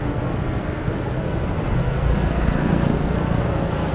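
City street traffic: a steady rumble of passing cars and other vehicles, swelling a little midway.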